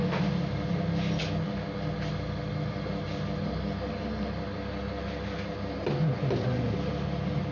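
Hard plastic knocks and light clicks from a copier drum unit's parts being handled, with two sharper knocks close together about five and a half seconds in, over a steady low hum.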